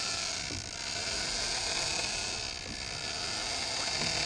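Big-game fishing reel's drag screaming in a steady high-pitched buzz as line is pulled off the spool: a shark has taken the bait and is running.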